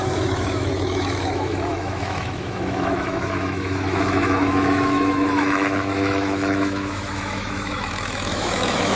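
Small helicopter flying low overhead, a steady buzzing drone of rotor and engine, with a few rising-and-falling voice calls over it.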